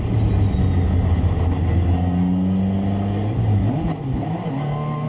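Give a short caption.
Race pickup truck's engine heard onboard at racing speed, its pitch climbing and falling several times as it accelerates, lifts off and changes gear through the corners, over wind and road noise.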